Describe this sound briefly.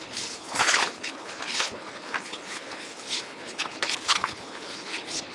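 Clear plastic document bag crinkling as it is handled, in irregular bursts with short quieter gaps, mixed with paper leaflets rustling.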